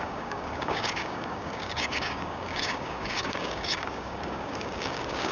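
Footsteps on old granular spring snow and moss: irregular, short scraping crunches about every half second to second.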